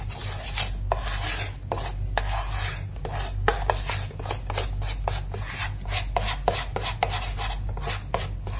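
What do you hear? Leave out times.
Metal spoon stirring and scraping thick cake batter in a stainless steel bowl, a busy run of quick scrapes and clicks against the metal.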